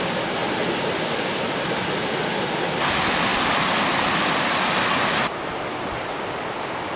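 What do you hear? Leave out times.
Rushing water of a rocky creek running over small cascades: a steady hiss that steps abruptly louder and softer several times.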